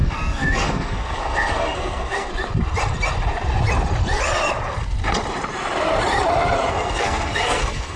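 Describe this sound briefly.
Traxxas XRT RC monster truck driving on concrete: its brushless electric motor whines up and down in pitch as it accelerates and backs off, with tyre noise and sharp knocks now and then from its bumps and landings.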